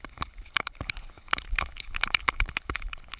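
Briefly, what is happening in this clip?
Heavy rain pelting an action camera's housing: a dense, continuous crackle of raindrop hits over a low rumble.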